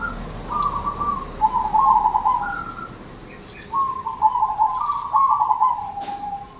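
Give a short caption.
Zebra dove (merbok) singing.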